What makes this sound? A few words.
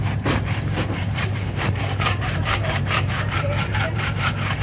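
massage tool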